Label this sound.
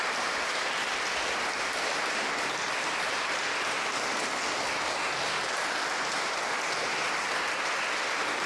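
crowd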